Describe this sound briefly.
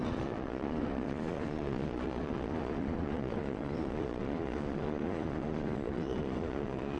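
R160-series subway train pulling into a station, its wheels rumbling heavily on the rails.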